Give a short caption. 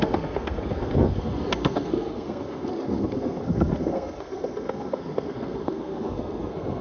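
Skateboard wheels rolling on a concrete sidewalk: a steady rumble with occasional sharp clicks as they cross the slab joints.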